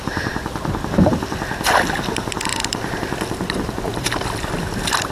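A hooked snook being reeled in toward a pedal kayak: a steady low rumble with fast flutter from the fishing reel and water, a few sharp clicks, and two low thuds, about a second in and near the end.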